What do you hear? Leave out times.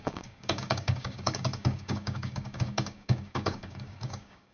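Asus TUF FX505DU laptop keyboard being typed on and mashed rapidly around the WASD keys.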